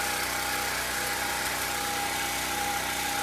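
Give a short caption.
Petrol engine of a Simpson 3200 psi pressure washer running steadily at an even speed.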